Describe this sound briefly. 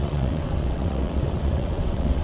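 Steady low rumble of an Airbus A320neo and its tow tractor on the apron.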